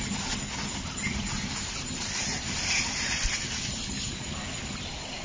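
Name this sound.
plastic bag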